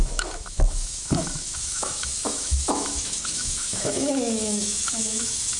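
Running water hissing steadily into a bathtub while a wet dog is washed, with a few handling thumps in the first second or so and a brief falling vocal sound about four seconds in.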